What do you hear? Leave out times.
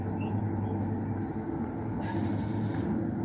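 Supermarket room noise: a steady low hum with faint, indistinct background voices.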